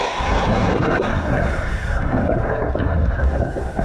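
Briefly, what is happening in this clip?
Underwater sound of bubbles gurgling over a low rumble.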